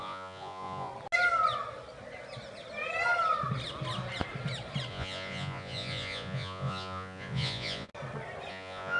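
Many caged birds chirping together in an aviary. A larger bird gives two loud, arching honk-like calls, about one and three seconds in.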